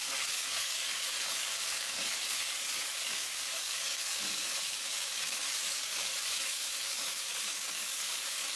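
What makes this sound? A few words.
frying food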